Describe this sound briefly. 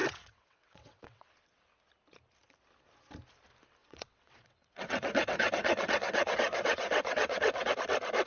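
Wood being sawn by hand for firewood.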